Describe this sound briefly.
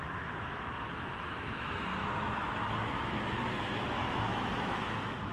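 Passing road traffic.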